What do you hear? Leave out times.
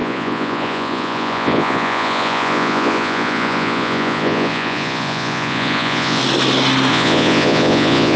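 Wind noise on the microphone of a moving bicycle.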